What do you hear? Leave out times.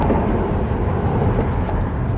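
Steady outdoor background noise with a low rumble, and a few faint clicks.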